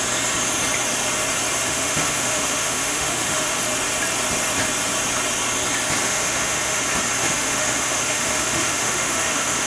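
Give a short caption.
A propane torch burning with a steady hiss, a chunk of ice held in its flame. A steady low hum runs underneath.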